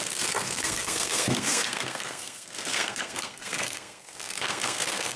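Plastic bag and paper mailer crinkling and rustling in irregular surges as a replacement dishwasher hose is pulled out of its packaging, dying away near the end.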